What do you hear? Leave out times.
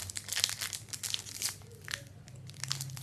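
An AFL TeamCoach trading card packet being torn open, its wrapper crinkling in a run of irregular crackles.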